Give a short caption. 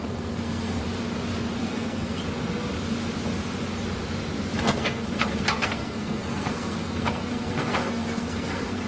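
CAT 320D excavator's six-cylinder diesel engine running steadily under load while it digs on a rock slope, with irregular sharp knocks and clanks of the steel bucket striking and scraping rock.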